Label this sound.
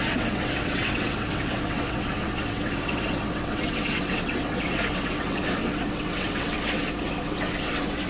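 pouring water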